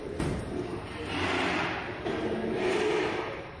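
A rumbling, rushing swish of someone sliding down an enclosed plastic tube slide, swelling and fading twice after a thud at the start.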